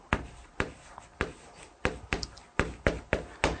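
Chalk writing on a chalkboard: a quick series of about a dozen short taps and scratches as numbers and a character are written.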